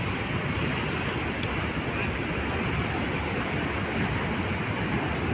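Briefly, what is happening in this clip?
Steady rush of choppy, churning river water, mixed with wind buffeting the microphone.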